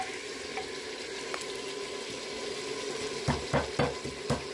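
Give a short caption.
Chicken pieces sizzling as they fry in oil in a clay pot, stirred with a wooden spoon that clicks and knocks against the pot.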